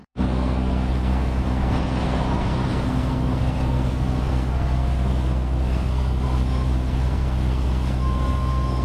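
A fishing boat's engine running steadily under way: a low, even drone under a broad rushing hiss. It starts abruptly just after a brief gap.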